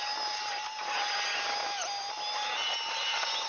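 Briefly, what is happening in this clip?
Takeuchi TL12R2 compact track loader's engine and hydraulics clearing snow, sped up by the time-lapse into a steady high-pitched whine over a busy mechanical clatter.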